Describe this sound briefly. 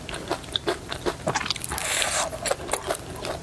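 Close-miked biting and chewing of crispy fried chicken: a dense run of sharp crunches from the crackling coated skin.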